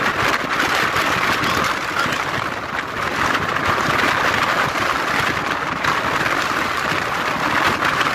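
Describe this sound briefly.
Strong wind rushing across and buffeting the microphone, a loud continuous noise without pause, the same wind that is blowing a waterfall's water back upward as spray.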